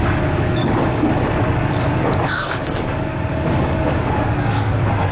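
Steady running rumble of a diesel railcar, heard inside the carriage. About two and a half seconds in, a short sharp hiss as a beer can's ring-pull is opened.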